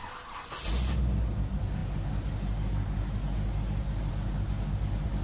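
A muscle-car engine starting, catching with a sudden burst about half a second in, then settling into a deep, steady idle.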